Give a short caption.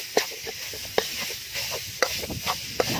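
Beef chunks and spice paste sizzling in a hot metal wok, stirred with a metal spatula that scrapes and clicks against the pan.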